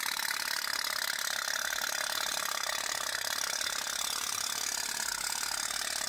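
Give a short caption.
Toy pop-pop steam boat running steadily: a candle heats its small boiler, and the water pulsing through its two pipes makes a continuous rapid putt-putt as the boat drives itself across the water.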